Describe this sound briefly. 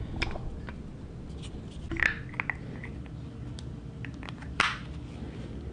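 Handling noise from a refrigerator run capacitor and its wire terminals being worked by hand: scattered light clicks and rustles.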